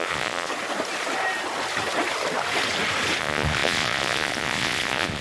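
Several runners' feet splashing through ankle-deep floodwater, a continuous wash of splashing with scattered footfall thuds, and wind noise on the microphone.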